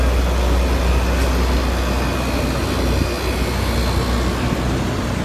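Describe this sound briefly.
A car driving along, with a steady low rumble of engine and road noise heard from inside the cabin.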